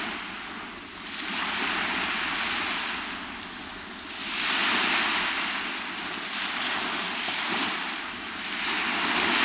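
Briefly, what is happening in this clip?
Small waves breaking and washing up a sandy beach.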